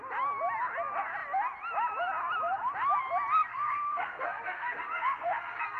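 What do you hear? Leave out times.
A group of coyotes howling and yipping together, many voices overlapping.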